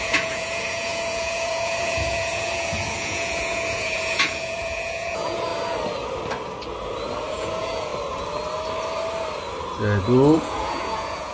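A motor running steadily with a whine that holds one pitch for about six seconds, then dips and rises a few times, over a steady hiss and a few sharp clicks. A brief voice cuts in near the end.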